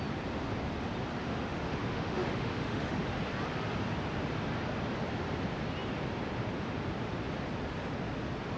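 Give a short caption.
Steady ocean surf and wind: a constant rushing sound with a deep low rumble underneath, unbroken throughout.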